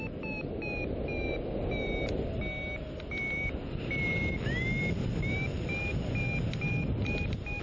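Paragliding variometer beeping in a quick, continuous run of short tones that step up and down in pitch, its usual signal that the glider is climbing in lift. Wind rushes steadily over the microphone, a little louder in the second half.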